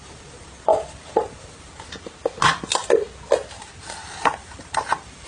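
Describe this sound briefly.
A series of sharp, irregular knocks and clicks, about fifteen in all, some with a short ringing tail.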